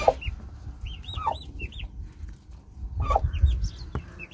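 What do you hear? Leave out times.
Chicks peeping continually: many short, high, falling cheeps.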